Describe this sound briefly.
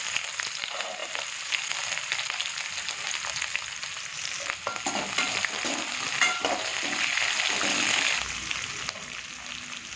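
Sliced onions sizzling in hot oil in a kadai with mustard seeds, cumin and dals, stirred with a steel slotted spoon that scrapes and clicks against the pan. The sizzle is steady throughout, with stirring clicks scattered through it.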